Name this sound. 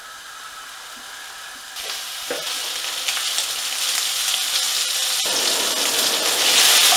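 frying food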